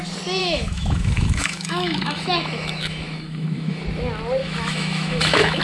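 A splash about a second in as a just-landed bass is let go into the water, over a steady low hum that runs until the end, with a sharp click near the end.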